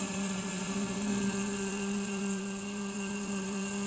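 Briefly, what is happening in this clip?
CNC milling machine cutting aluminium with a small end mill under coolant: a steady machining whine made of several held tones, with a harsh high cutting hiss on top.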